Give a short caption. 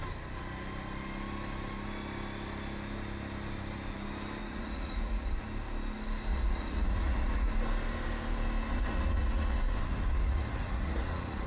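Can-Am Outlander ATV engine running under way on a gravel track.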